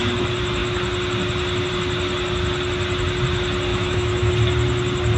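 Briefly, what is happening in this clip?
Steady machine hum: an unchanging low drone with one constant tone and an even hiss over it.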